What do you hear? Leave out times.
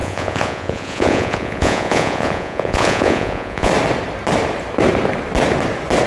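Fireworks and firecrackers going off in the street.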